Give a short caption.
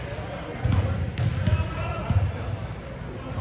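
Basketball bouncing on a hardwood gym floor in irregular thuds, with voices echoing around the hall.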